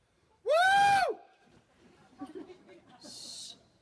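One loud whooping 'woo' from an audience member close to the microphone, rising and then falling in pitch, lasting under a second. Scattered audience murmur follows, with a short hissing 'shh' near the end.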